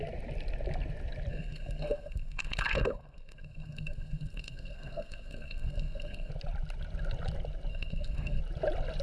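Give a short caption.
Muffled underwater water noise recorded through a GoPro's waterproof housing while snorkelling.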